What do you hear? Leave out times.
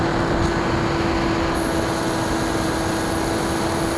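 Electric brushless motor and 9x6 propeller of a Bixler 2 RC plane running at steady cruise power in flight, heard from a camera on the airframe.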